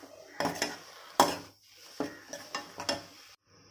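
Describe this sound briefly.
A slotted metal spoon scraping and clanking against a metal kadai while stirring a sauté of wet, wilted gongura leaves with onion and tomato: a quick series of sharp clanks and scrapes.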